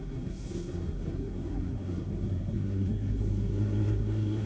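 Car engine running at low speed with tyres rolling over a gravel lane, heard from inside the cabin; the low hum grows a little louder from about halfway through.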